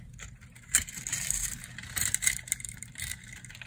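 A knife cutting through a dry bar of soap that has been scored into a grid, breaking off small cubes with a crisp crunching and crackling. A sharp snap comes about a second in, then a run of crunching with several louder clicks.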